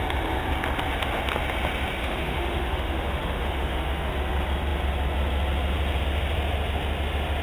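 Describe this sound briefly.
Freight train rolling past with its diesel locomotives running, a steady rail and engine noise.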